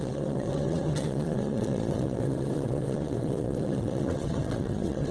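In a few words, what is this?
car interior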